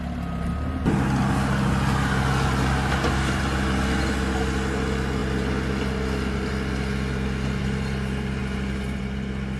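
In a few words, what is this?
skid-steer loader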